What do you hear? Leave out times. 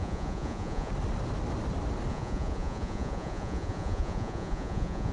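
Loud, steady wind noise: air rushing over the microphone of a camera mounted on a hang glider's wing during flight, an even rush with no breaks.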